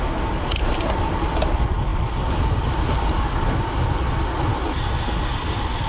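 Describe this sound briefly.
Wind buffeting the camera microphone as a road bike coasts downhill, a steady rumble mixed with tyre noise on the asphalt.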